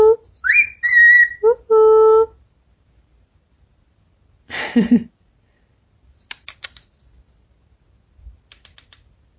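Whistled 'woo-hoo' calls from a cockatiel and its owner: a low held 'hoo' and a whistle that rises and levels off high, over the first two and a half seconds. A short call follows about five seconds in, then a few light clicks.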